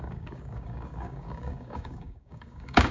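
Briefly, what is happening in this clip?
Hand-cranked Stampin' Cut & Emboss machine in use: plastic plates and an embossing folder clicking and knocking as they are handled and fed in.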